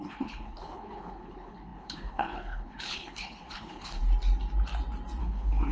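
Close-miked wet mouth sounds of a person eating fried fish: chewing and sucking oil off his fingers, a string of lip smacks and clicks through the middle. A low rumble comes in about four seconds in.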